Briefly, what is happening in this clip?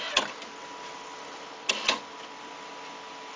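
Sony DAT deck's tape transport working: a run of sharp mechanical clicks and clunks.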